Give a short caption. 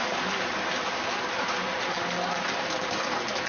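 Outdoor arena ambience.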